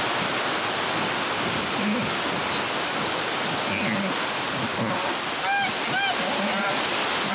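Domestic geese honking: about four short honks in quick succession in the second half, over a faint steady outdoor background.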